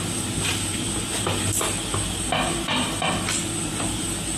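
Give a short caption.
Oiled fingers patting and pressing a stuffed maida-dough poli flat on a plastic sheet over a steel plate: soft, irregular taps and light slaps.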